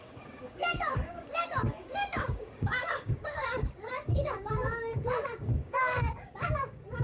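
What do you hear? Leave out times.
Two young boys shouting and squealing in rough play, their high, excited voices rising and falling in quick bursts through most of the stretch.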